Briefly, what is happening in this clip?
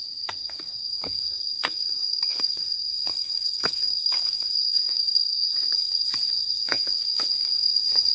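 Insects calling in one steady, unbroken high-pitched tone.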